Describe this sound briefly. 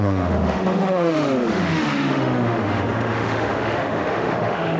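Unlimited-class piston-engined racing planes passing low and fast at full power.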